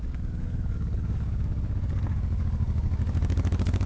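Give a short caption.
Motorcycle engine running steadily at low road speed, heard from a camera mounted on the bike, with a dense low rumble and occasional short knocks and clatter.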